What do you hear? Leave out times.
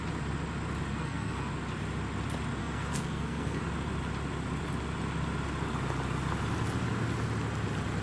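Tow truck's diesel engine running steadily under load while pushing a broken-down bus slowly in reverse.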